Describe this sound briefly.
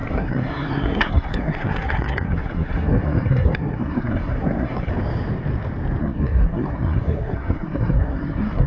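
Mountain bike riding fast over a rough dirt trail: tyres crunching on gravel and the bike rattling over bumps, with a steady rush of wind on the microphone.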